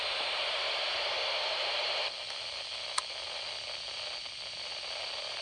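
Handheld scanner's speaker hissing with static, squelch open on a weak 49.83 MHz signal. The hiss drops quieter about two seconds in as the BNC antenna connector is worked, with one sharp click near the middle, and comes back to full strength near the end.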